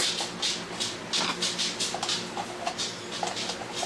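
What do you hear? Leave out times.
Irregular small clicks, taps and light clatter of the plastic and metal parts of a Chief Smoky toy robot being handled and fitted together, over a faint steady hum.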